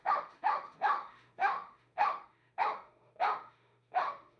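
Small dog barking repeatedly: about nine barks in quick succession, roughly two a second, stopping about four seconds in.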